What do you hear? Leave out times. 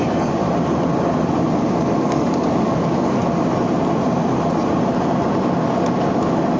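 Steady cabin noise of a Boeing 737-300 in flight: the CFM56 turbofans and rushing airflow make a loud, even roar with a constant whine, heard from inside the cabin at a window seat.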